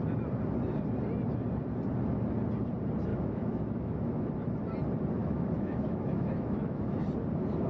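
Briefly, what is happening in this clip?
Steady airliner cabin noise in flight: the low drone of the engines and rushing airflow heard from inside the cabin.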